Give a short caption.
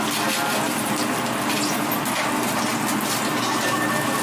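Steady restaurant room noise, a hiss over a low hum, with a few light clicks scattered through it.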